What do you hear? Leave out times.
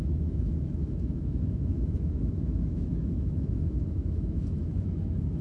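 Boeing 737 MAX 8 takeoff roll heard from inside the cabin: its CFM LEAP-1B turbofan engines at takeoff thrust and the wheels running down the runway make a loud, steady low rumble.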